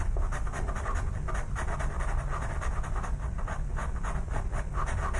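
Ochre pastel pencil scratching across textured pastel paper in a quick run of short strokes.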